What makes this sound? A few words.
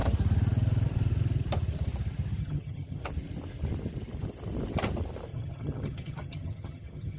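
vehicle engine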